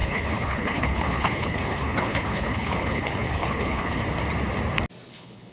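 Loud city street traffic noise: a steady rumble of passing vehicles with strong low-end rumble. It cuts off abruptly about four and a half seconds in, giving way to quiet room tone.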